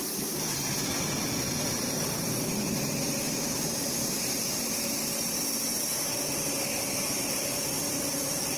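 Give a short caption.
Horizontal gantry CNC V-grooving machine running its tool carriage along a steel plate: a steady machine hum with a strong high hiss and motor tones that change pitch as the carriage moves.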